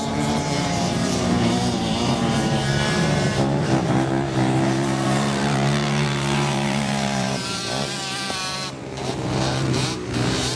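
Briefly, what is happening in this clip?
Racing quad (ATV) engines at full throttle. Their pitch rises and falls as the riders accelerate, shift and back off for the turns.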